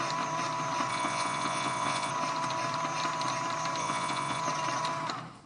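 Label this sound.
toy washing machine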